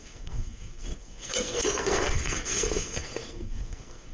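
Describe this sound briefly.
A reusable piping bag being handled, fitted with its metal tip and folded open over a glass.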